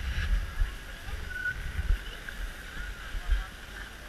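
Uneven low rumble of sliding down a packed-snow slope, with wind buffeting the microphone in gusts.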